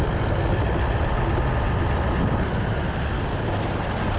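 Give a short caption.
Toyota LandCruiser 200 series driving along a dirt bush track.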